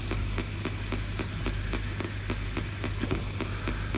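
Spirit box radio scanner sweeping the AM band in reverse: a steady hiss of static broken by rapid, evenly spaced clicks several times a second as it jumps from station to station, over a low steady hum.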